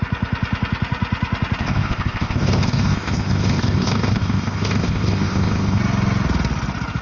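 Champion small single-cylinder gas engine of a homemade longtail mud motor running: an even idle, revved up about two seconds in for a few seconds with the pitch rising and falling, then settling back to idle near the end.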